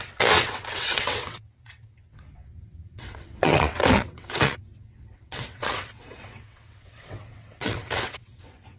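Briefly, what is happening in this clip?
Plastic garment bags crinkling and tearing open, and a cardboard shipping box being pulled open, in several short separate bursts of rustling.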